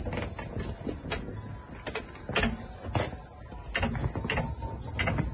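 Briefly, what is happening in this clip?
Steady high-pitched buzzing of a summer insect chorus.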